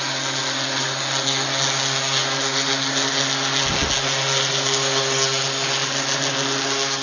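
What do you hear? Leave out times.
DeWalt random orbital sander with 220-grit paper switched on and running steadily against a wooden axe handle: a steady motor hum with the hiss of abrasive on wood, and a few brief low knocks.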